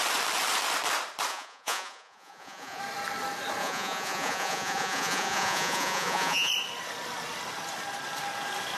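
A string of firecrackers going off in a dense, rapid crackle that stops abruptly about one and a half seconds in, followed by much quieter street background noise.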